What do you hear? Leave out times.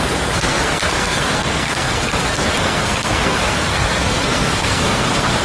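Many cats eating raw chicken together: a steady wet chewing and smacking hiss, with scattered sharp clicks.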